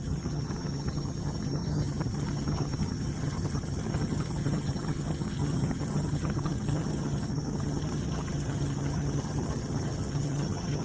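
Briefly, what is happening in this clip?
Steady wind buffeting the microphone over the rolling rumble of a Gotway MSuper3 electric unicycle's tyre on a rough path, with a thin steady high-pitched tone throughout.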